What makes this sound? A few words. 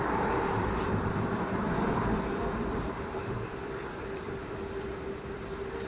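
hum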